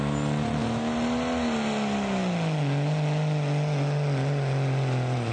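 A vehicle engine running hard at high revs. Its pitch climbs for about two seconds, then drops and holds lower, as if the engine is bogging under load.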